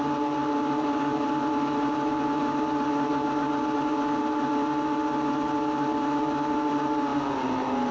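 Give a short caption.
Small toy boat's motor running at speed with a steady whine over water spray.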